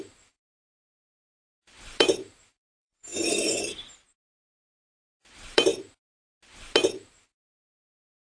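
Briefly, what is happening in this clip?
Miniature clay bricks being set into cement mortar and tapped into place.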